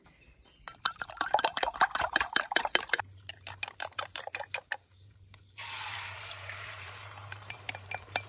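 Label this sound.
frying eggs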